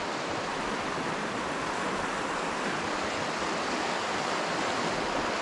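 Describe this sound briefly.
Rushing water of river rapids running over rocks.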